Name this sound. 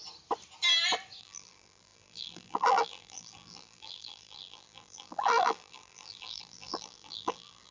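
hen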